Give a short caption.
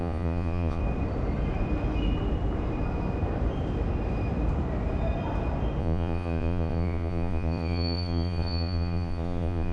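Underground metro train running in the station: a steady low rumble.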